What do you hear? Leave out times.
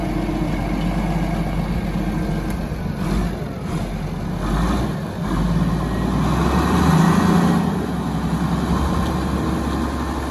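Volvo BM LM 841 wheeled loader's diesel engine running as the machine is driven, its pitch rising and falling with the throttle.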